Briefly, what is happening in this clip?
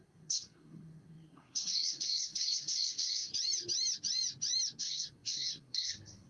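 Male olive-backed sunbird singing. It gives a few sharp chips.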